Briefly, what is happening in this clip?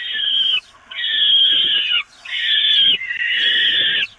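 Peregrine falcon chicks begging while being fed, giving about ten harsh, wheezy screaming calls in quick succession with short breaks between them.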